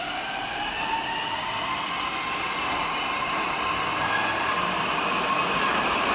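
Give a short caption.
St Petersburg metro train type 81-722.1 'Yubileyny' pulling out of the station.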